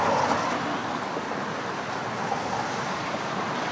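Steady street traffic noise, an even hiss that swells slightly near the start and again near the end.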